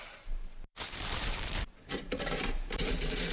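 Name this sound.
frying eggs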